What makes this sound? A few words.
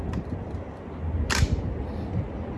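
camera shutter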